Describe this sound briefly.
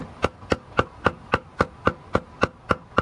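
A short length of bamboo used as a mallet knocking on upright bamboo slats.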